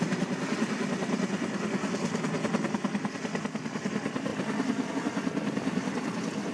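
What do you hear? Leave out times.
Motor of a small boat running steadily at cruising speed, heard from aboard, with a constant low engine drone and rushing noise over it.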